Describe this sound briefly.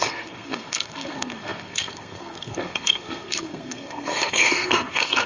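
Close-up mouth sounds of a person eating rice and boiled pork by hand.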